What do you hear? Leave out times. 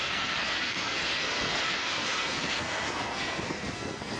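Airbus A380-800's Rolls-Royce Trent 900 jet engines on landing approach, gear down: a steady jet roar with a faint high whine.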